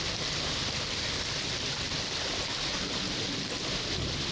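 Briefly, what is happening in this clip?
Muddy flash-flood runoff rushing steadily over a gravel driveway and grass, a continuous hiss with a low rumble under it: storm runoff from about 45 minutes of hard rain.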